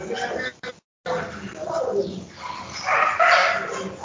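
A dog barking, carried over online-meeting audio. The sound cuts out completely for a moment about a second in.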